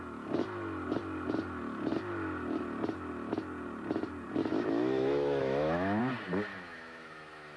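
KTM enduro motorcycle engine running at a standstill, revved in short repeated blips about twice a second. About four and a half seconds in it is held in a longer rising rev, then drops back to a lower, steadier idle.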